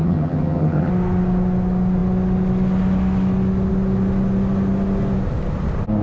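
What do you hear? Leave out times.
Nissan 350Z's 3.5-litre V6, tuned with bolt-on parts, heard from inside the cabin pulling hard under acceleration: its pitch climbs steadily through each gear and drops back at the gear changes.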